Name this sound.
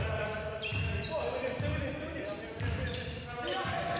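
basketball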